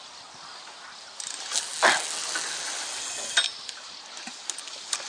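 Feeder-rod cast: fishing line hissing off a spinning reel's spool for about two seconds, with a sharp splash-like stroke early in the hiss as the feeder lands. The hiss stops abruptly and a few clicks of the reel follow.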